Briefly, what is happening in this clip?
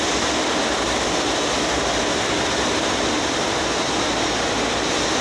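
Rolls-Royce Trent jet engines of a Boeing 777-200ER taxiing past at idle thrust: a steady roar.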